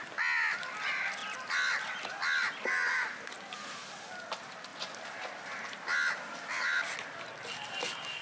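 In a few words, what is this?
crow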